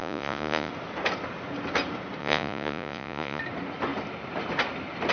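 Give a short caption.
LSWR S15 4-6-0 No. 506 pulling away with a train.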